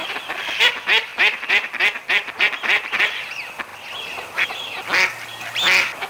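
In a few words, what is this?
duck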